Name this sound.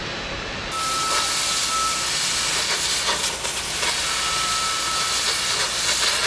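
cutting torch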